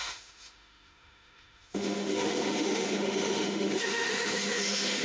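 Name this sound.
bandsaw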